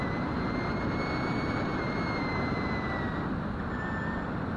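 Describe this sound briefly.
Bixler RC plane's electric pusher motor whining steadily, its pitch drifting gently up and down with the throttle. Heavy wind rush over the onboard camera's microphone runs under it.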